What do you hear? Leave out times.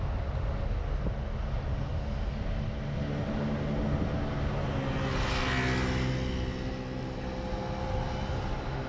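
Wind noise on the microphone from riding a bicycle.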